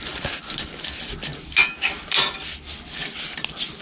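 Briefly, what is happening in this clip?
Scattered small metal clicks and scrapes of a hex key working the bolts of a steel bicycle pannier rack, with washers and rack struts knocking against each other.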